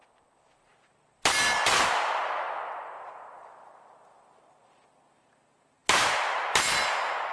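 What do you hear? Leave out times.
A shot timer gives two short beeps.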